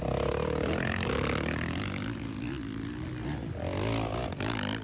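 Motocross dirt bike engines racing around a dirt track, their pitch rising and falling repeatedly as the riders rev and shift.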